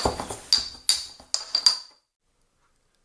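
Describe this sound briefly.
A pestle grinding small pieces of leaf in a hard container.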